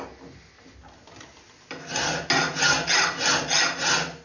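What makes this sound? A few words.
hand file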